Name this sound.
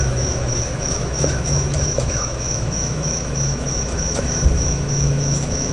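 pulsing tone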